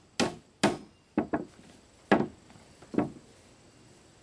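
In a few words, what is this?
hand tool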